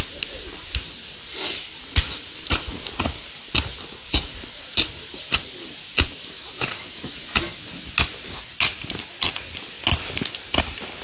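A hand tool chopping or striking in a steady rhythm, about three sharp blows every two seconds, some harder than others.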